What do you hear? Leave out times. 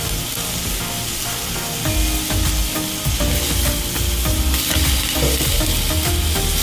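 Chicken sizzling steadily on the grate of a charcoal kettle grill, with a few sharp clicks.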